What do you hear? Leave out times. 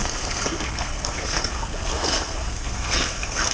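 Gentle water lapping at a shingle shore.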